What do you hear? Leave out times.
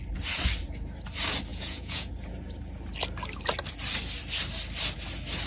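A paintbrush brushed in repeated strokes over the rough mortar render of a chimney base.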